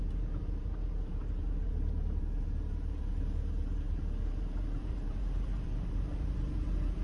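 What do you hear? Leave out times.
Diesel engine of a Mercedes Vario truck-based motorhome running steadily under way at low speed, a constant low drone with road noise.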